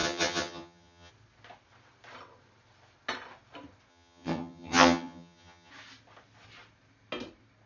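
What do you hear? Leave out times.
A spoon scraping, tapping and clattering against a pot as thick toasted semolina halva is spread flat.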